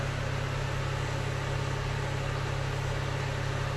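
Steady low hum of an engine idling, even in level throughout.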